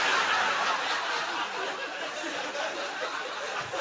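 Theatre audience laughing at a joke's punchline, strongest at first and slowly dying down.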